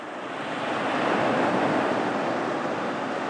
La Faute-sur-Mer, France - The sea
Recording of the sea during high tide, with shells rolling into the waves.
23 May 2018